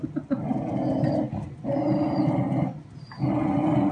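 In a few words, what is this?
dog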